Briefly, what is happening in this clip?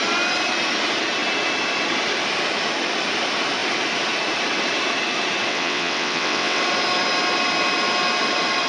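Loftek cordless handheld car vacuum switched on with a click.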